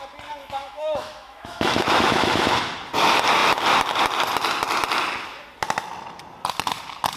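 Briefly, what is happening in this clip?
Military rifles and a light machine gun firing blank rounds in long, rapid bursts of automatic fire, shot after shot, with voices heard between bursts.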